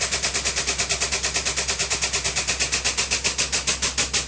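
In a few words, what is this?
hydraulic press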